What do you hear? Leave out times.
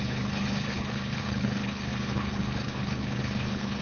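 Chevrolet Corvette C7.R's 5.5-litre V8 heard from inside the cockpit.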